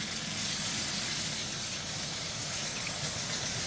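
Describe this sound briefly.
WDM 3A diesel-electric locomotive's ALCO 16-cylinder engine chugging as it accelerates, growing steadily louder as the locomotive approaches.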